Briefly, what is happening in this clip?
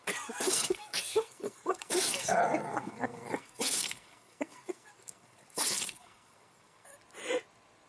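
Italian greyhound sneezing in a series of short, sharp bursts.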